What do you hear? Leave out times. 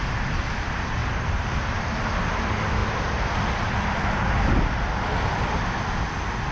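Road traffic noise from cars passing on an adjacent road, heard together with low wind rumble on a helmet-mounted action camera while cycling.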